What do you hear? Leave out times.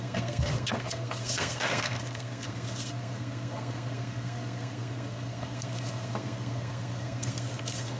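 Paper handling on a scrapbook page: short rustles, scrapes and taps as layered papers and a photo are pressed down and shifted, in two bursts.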